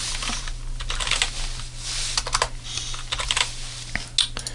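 Typing on a computer keyboard: a few irregular keystrokes, with one sharper, louder click about four seconds in.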